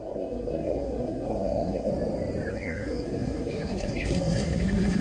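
Rural outdoor ambience: a low rushing noise with a steady high insect whine over it and scattered short bird chirps. A quick rapid trill of chirps comes about three and a half seconds in.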